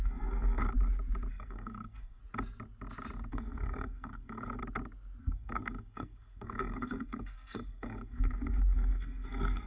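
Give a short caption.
Mountain bike riding noise picked up by an action camera: knobbly tyres rolling on a rough lane and wind buffeting the microphone.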